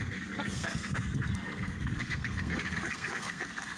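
Many ducks quacking at once, short calls overlapping thickly, over a low irregular rumble.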